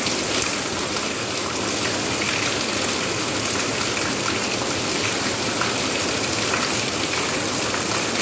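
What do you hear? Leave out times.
Heavy rain falling steadily: a dense, even downpour hiss.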